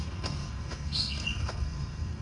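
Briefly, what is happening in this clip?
Small birds chirping now and then in short falling notes over a steady low hum.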